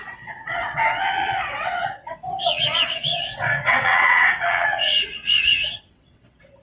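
Roosters crowing: a long crow, then louder overlapping crows that stop about six seconds in.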